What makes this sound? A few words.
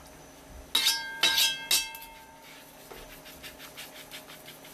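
kitchen knife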